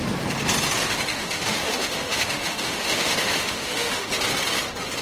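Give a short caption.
Wooden roller coaster train rolling over its wooden track close by, a loud rumble with dense rattling clatter that starts suddenly.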